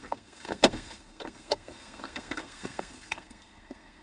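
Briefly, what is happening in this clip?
A run of small clicks and knocks, one of them sharp.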